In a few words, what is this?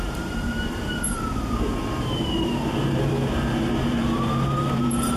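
siren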